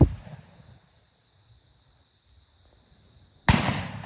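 Shotgun shots echoing away: one at the start, a second about half a second later, and another near the end. In the lull between them insects chirr steadily at a high pitch.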